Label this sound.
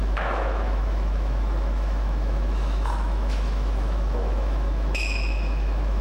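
table tennis ball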